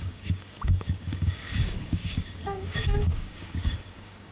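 A cat rubbing its head and fur against the camera, making irregular dull thumps and scraping rubs on the microphone, loudest about a second in and again about three seconds in.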